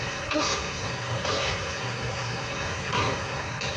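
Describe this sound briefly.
Metal spatula scraping and knocking against a metal wok as shrimp, carrots and green beans are stir-fried.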